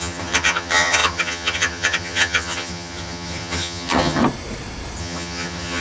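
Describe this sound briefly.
Metal hand tools clinking in a car's engine bay as a ratchet and socket are handled.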